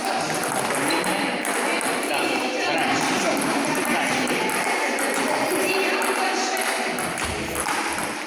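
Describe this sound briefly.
Table tennis balls clicking off rackets and table tops in quick, irregular rallies, with strikes overlapping from more than one table.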